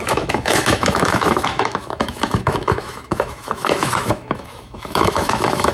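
Stiff packaging pouch crinkling and crackling as it is worked open and handled, in several bursts of sharp crackles.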